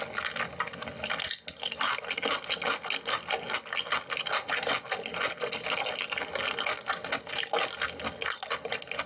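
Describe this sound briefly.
Close-miked chewing of raw great yellowtail sashimi.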